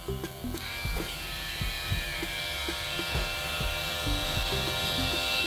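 Wahl cordless Detailer T-blade trimmer switched on and running on its battery, a steady high-pitched buzz that grows slightly louder, with a light click about half a second in.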